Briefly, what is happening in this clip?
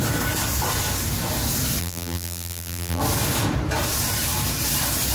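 Hand float rubbing over a fresh plaster wall in repeated strokes, a continuous scratchy scraping that swells and eases with the hand's movement.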